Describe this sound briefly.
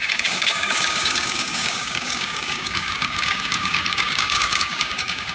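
Lego train running on plastic Lego track. The Power Functions electric motor whines steadily, and the wagons' wheels click and rattle over the track.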